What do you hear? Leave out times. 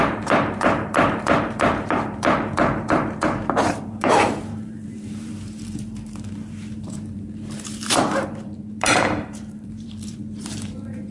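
Kitchen knife slicing cucumber on a cutting board.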